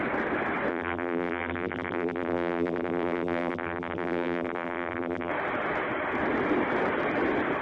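Heavy machinery engines running steadily while other machines try to pull a Cat excavator out of quicksand.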